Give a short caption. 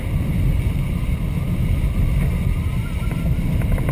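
Wind buffeting the microphone of a camera flying on a kite: a steady low rumble that swells and fades.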